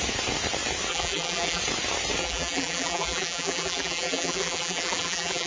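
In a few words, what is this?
rain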